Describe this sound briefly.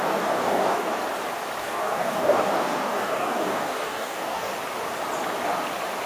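Creek water flowing and babbling steadily.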